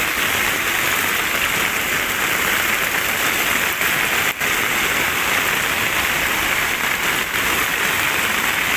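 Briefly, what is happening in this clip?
Heavy rain pouring down steadily: a dense, even hiss of a tropical downpour that does not let up.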